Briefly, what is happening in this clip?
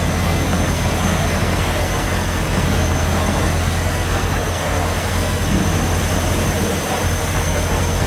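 ABG Titan 111 asphalt paver's diesel engine running steadily with a low hum, with a thin high-pitched whine over it.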